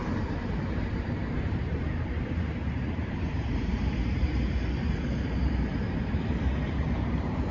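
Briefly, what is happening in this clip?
Steady low background rumble, even throughout, with no distinct sounds standing out.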